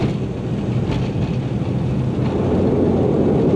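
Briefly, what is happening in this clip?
Inside the cabin of an ATR 42 twin turboprop on landing: a steady engine and propeller drone.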